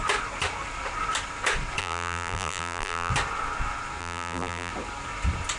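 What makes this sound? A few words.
clicks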